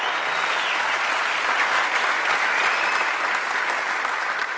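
Large audience clapping: dense, steady applause.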